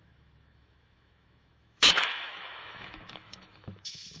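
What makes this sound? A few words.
rifle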